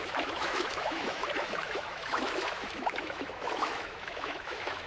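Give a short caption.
Lake water splashing and lapping around two swimmers, a continuous irregular patter of small splashes.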